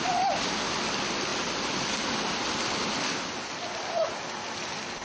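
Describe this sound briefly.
Steady rush of running water at a sea lion pool.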